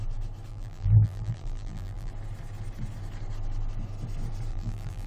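A steady low electrical hum with faint rubbing as the sculpting strokes are drawn by hand. There is one soft thump about a second in.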